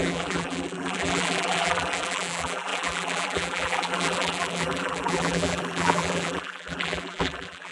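Canoe hull dragged over heather and moss, a steady scraping rush that stops suddenly about six seconds in as the canoe comes to rest at the shore.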